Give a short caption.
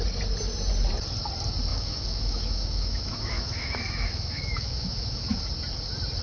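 Roosters crowing faintly a few times, with shorter calls between, over a steady high-pitched drone of insects.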